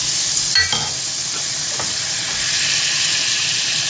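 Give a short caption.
Steady sizzling hiss of food frying in a pan.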